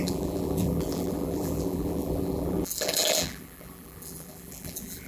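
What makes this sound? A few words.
drink can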